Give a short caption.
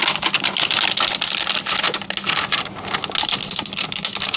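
Clear transfer paper being peeled off a vinyl stencil on a plastic disc while gloved hands press it down: a dense, irregular crackling and clicking of sticky plastic film lifting and crinkling.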